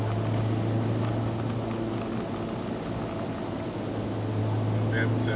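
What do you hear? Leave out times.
Toyota MR2 Turbo's turbocharged four-cylinder engine heard from inside the cabin, a steady drone as the car drives at an even pace, with road and tyre noise.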